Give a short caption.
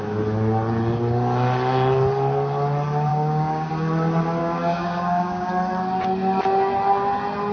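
Sports car engine heard from trackside as the car laps the circuit: it revs up through the gears, drops in pitch as it slows for a corner.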